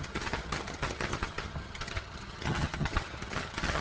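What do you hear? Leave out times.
Several ground fountain fireworks hissing and spraying sparks.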